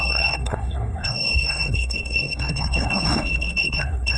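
WS-6933 satellite finder meter's buzzer. A steady high tone cuts off about half a second in, with a click or two of its buttons as a new transponder is selected. After a short pause it comes back as rapid, even beeping, several beeps a second: the meter's signal tone, showing that the selected Thaicom transponder is being received.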